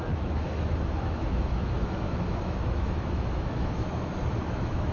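Steady low rumble of downtown street noise, with no distinct events standing out.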